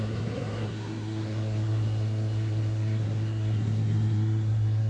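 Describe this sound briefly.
Road traffic passing below.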